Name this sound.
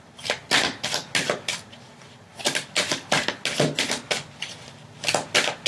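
shuffling cards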